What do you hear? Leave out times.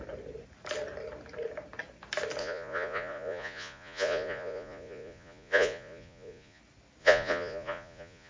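Plastic balls rolling and rattling around the tracks of a plastic cat-toy tower as kittens bat at them, in irregular bursts, with many sharp clicks and knocks as paws strike the balls and the plastic.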